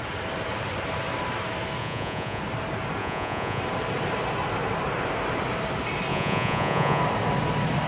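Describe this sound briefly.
Boeing 747-8's four GEnx-2B turbofan engines at takeoff thrust through the takeoff roll and lift-off.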